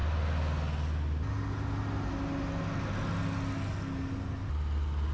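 Vintage farm tractor engines running steadily as the tractors drive past one after another. The engine note changes about a second in and again near the end as a different tractor comes by.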